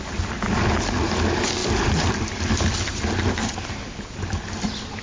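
Wind buffeting the microphone: a low, uneven rumble that comes and goes, with light rustling noises on top.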